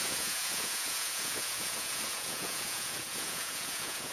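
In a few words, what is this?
moving boat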